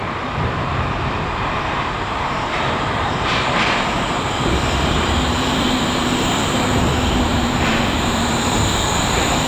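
Wuppertal Schwebebahn suspended monorail train running: a steady rumbling, rushing noise, with a faint low hum in the second half.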